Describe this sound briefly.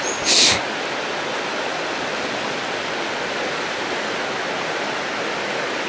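Steady rush of a mountain stream's shallow current.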